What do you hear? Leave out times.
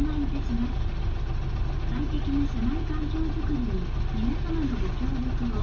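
Inside an Isuzu PJ-LV234N1 city bus on the move: the diesel engine and road give a steady low drone.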